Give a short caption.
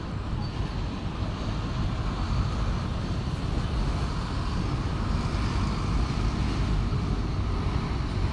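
Heavy road traffic passing close by: a diesel truck hauling a flatbed trailer of steel beams rolls past, its engine and tyres making a loud, steady low rumble.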